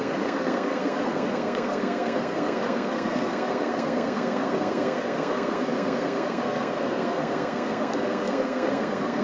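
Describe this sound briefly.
A steady, even hum like a ventilation fan or air conditioner, with faint pitched tones in it and no change throughout, plus a few faint clicks.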